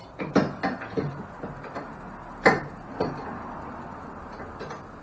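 A string of knocks and clicks as a clamp and a metal jack plate are handled and fitted against a boat's transom, the sharpest about half a second in and about two and a half seconds in, then settling down.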